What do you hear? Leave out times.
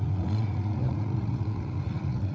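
Several demolition derby cars' engines running and revving hard together, their pitch rising and falling as drivers push and ram.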